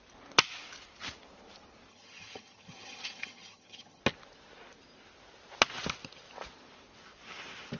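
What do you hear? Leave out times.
A hatchet chopping through branches.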